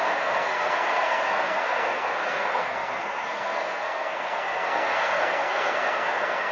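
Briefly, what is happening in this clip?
Freight train of container wagons passing close by. It builds as it approaches.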